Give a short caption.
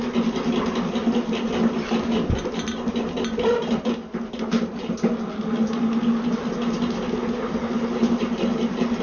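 Electric drain-cleaning machine running with its cable spinning inside the sewer line.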